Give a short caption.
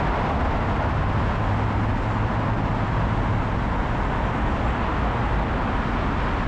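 Steady road traffic noise from a busy city street: cars and motor scooters passing as a continuous rush.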